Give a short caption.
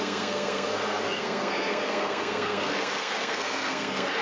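A motor vehicle or heavy machine engine running steadily, with a faint high whine that wavers up and down in pitch.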